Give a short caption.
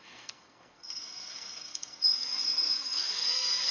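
DeWalt cordless drill boring a 3/16-inch pilot hole into a boat's fiberglass transom.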